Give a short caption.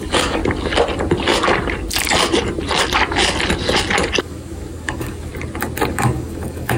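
Close-up, quiet chewing of tofu with kimchi.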